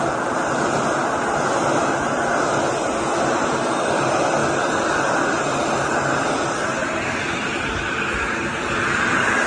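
Electric heat gun blowing a steady rush of hot air over freshly sprayed paint on a plastic console to dry it.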